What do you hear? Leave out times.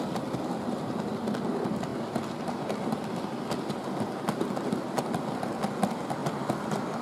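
Model railway train running past close by on model track: a steady rolling rumble of motor and wheels that builds.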